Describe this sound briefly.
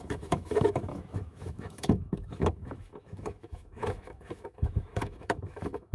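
Hand-tightening the plastic nut of a hot-water supply line onto a faucet's brass shank under a sink: irregular scraping, rubbing and small clicks.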